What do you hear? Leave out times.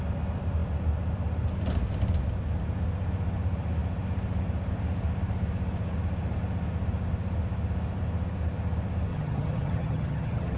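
Steady low drone of a Wright Scania Solar bus under way, heard inside the cabin: the diesel engine's steady hum together with road noise.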